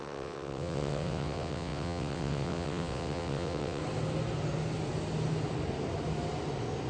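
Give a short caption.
Train running.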